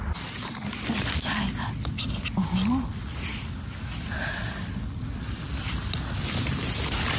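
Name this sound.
undergrowth rustling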